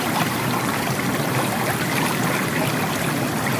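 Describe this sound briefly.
Steady wet swishing of a runny egg-and-oil batter being whisked in a ceramic bowl with a spring whisk.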